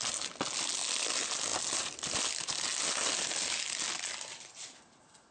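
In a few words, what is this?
plastic wrap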